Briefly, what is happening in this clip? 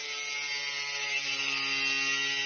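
Cordless Makita 18 V angle grinder with a thin metal-cutting disc, spinning with a high hiss.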